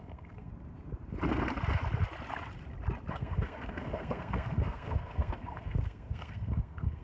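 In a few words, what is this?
dog splashing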